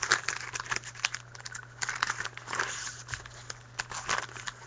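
Foil wrapper of a trading card pack crinkling in scattered bursts as it is handled and opened, with the cards being worked out by hand.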